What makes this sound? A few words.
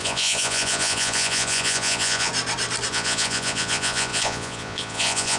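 file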